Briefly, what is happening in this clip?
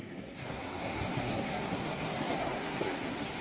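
Sea surf breaking and washing in around the shallows.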